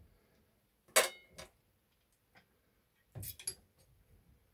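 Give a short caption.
Hand-operated Corbin swage press being worked through a swaging cycle for .22 lead slugs.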